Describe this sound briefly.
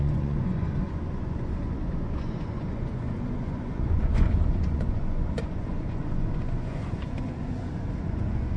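Car driving slowly, heard from inside the cabin.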